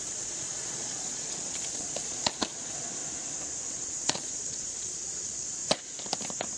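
Cadets' drill boots stamping on hard ground as the escorts halt and take post, heard as a few sharp knocks: two close together about two seconds in, one at about four and a half, and a louder one at six followed by a quick cluster. A steady high hiss runs underneath.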